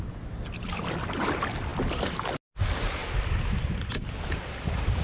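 Wind buffeting the microphone over the splash of a kayak paddle through choppy sea water. After an abrupt cut, a hand handles the camera, with one sharp knock about four seconds in.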